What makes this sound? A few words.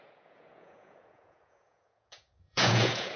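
rifle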